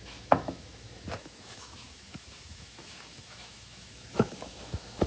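A handful of sharp knocks and clunks as things are handled in a kitchen: one about half a second in, then a cluster of three or four near the end, over a low steady hum.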